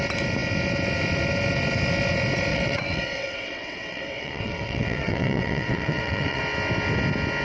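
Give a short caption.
Wood lathe running with a steady machine whine while a flat steel scraper cuts a spinning wooden spindle, the cuts coming as repeated high-pitched squealing stretches.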